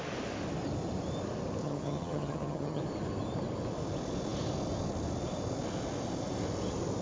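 Steady low rush of floodwater pouring through the Three Gorges Dam spillways, with a few faint high chirps about halfway through.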